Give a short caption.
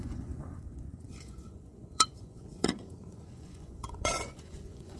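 A glass of tea and its saucer clinking against a metal kettle as they are handled and set down: four separate sharp clinks, the first the loudest.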